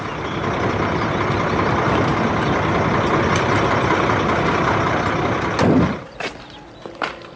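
Fire engine's diesel engine running steadily. About five and a half seconds in comes one loud, sudden thump, after which the engine noise is gone and only a few faint clicks are left.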